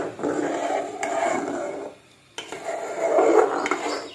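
Steel spoon stirring milk and kheer mix in a steel pot, scraping against the pot, in two stretches with a short pause about two seconds in.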